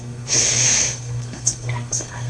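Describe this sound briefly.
A person whispering.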